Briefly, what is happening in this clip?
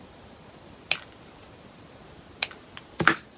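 A few separate sharp clicks and taps of small objects being handled on a work table.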